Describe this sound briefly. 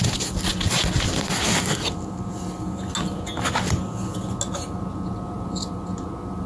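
Scraping and sharp plastic-and-metal clicks of hands pressing the clip-on heatsink back down onto an Intel Arria 10 GX FPGA development board.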